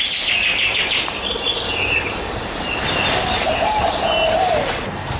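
Birds chirping and singing, with a fast run of repeated high notes in the first second or so and a lower wavering call a little after halfway.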